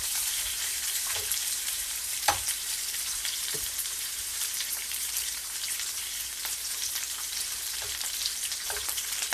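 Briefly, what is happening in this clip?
Pork belly pieces sizzling in a frying pan, a steady hiss, with metal tongs clicking and scraping against the pan in scattered sharp knocks as the pieces are turned.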